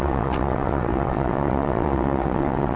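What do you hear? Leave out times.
Steady cabin noise of a Boeing 737 MAX 8 airliner in cruise: an even rush of airflow with a low steady hum, and a couple of faint clicks.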